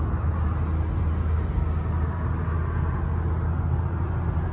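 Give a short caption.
Steady low rumble of road and engine noise inside a car's cabin while it drives at highway speed.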